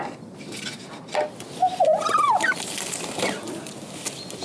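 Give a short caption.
Domestic fowl calling in short clucks, over frequent clicks and knocks of kitchen utensils and cookware being handled.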